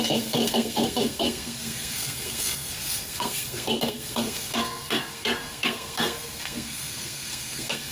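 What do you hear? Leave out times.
A Chinese ladle scraping and clanking against a wok as a big batch of pork and vegetables is stir-fried and tossed, over a steady sizzle. The clanks come in quick runs.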